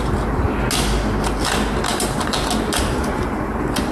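A retractable utility blade cutting and scraping old foam surround residue off the rim of a Wharfedale Diamond 9.1 woofer's frame. It makes an irregular run of short, sharp clicks and scratches.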